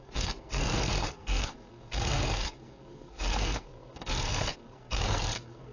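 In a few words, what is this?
tufting gun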